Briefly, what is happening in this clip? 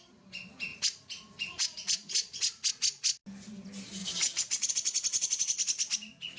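Caged kapas tembak, a crested bulbul, singing in full voice.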